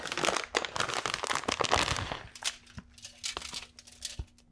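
A plastic bag of shredded cheese crinkling as the cheese is shaken out and sprinkled by hand onto a foil-lined tray of nachos. The crinkling is dense for the first two and a half seconds, then thins to scattered crackles.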